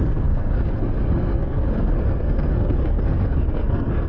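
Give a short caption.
Honda CB200X's single-cylinder engine running steadily while riding, mixed with a steady rush of wind and road noise.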